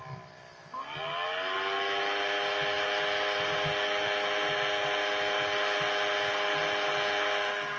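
A small electric motor whirring. It dips low at first, spins back up about a second in, runs at a steady pitch for several seconds, then tails off near the end.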